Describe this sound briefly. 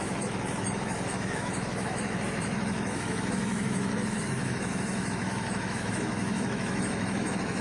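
Stainless-steel soybean dehulling machine running steadily while stripping the skins from soybeans: a loud, continuous mechanical drone with a constant low hum.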